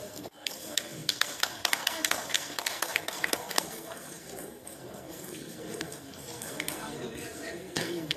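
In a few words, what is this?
table tennis ball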